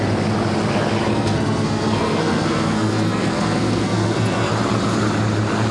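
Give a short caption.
Propeller-driven aerobatic aircraft flying in formation, their piston engines giving a steady, continuous drone.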